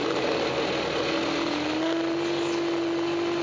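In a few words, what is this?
tractor engine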